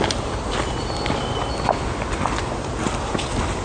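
Black woodpecker foraging in leaf litter and rotten wood on the ground: scattered light taps and rustles, with two sharper knocks about one and a half seconds in, half a second apart. Faint thin whistled notes of another bird sound in the background.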